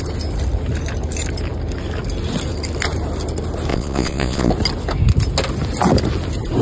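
Car keys jangling while a car door is opened and someone climbs into the driver's seat, with a few heavy thumps in the last few seconds, the loudest near the end.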